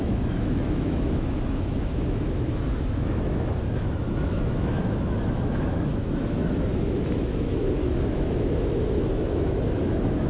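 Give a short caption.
Wind rushing over an action camera's microphone in paraglider flight: a steady, loud, low rumbling rush.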